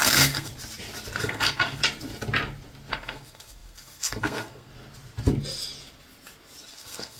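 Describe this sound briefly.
A deck of tarot cards being shuffled by hand.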